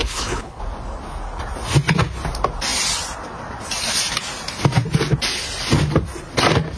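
Cosmetic packaging being handled and dropped into a cardboard box: a run of light knocks as boxes and palettes land, with crinkling of face-mask sachets.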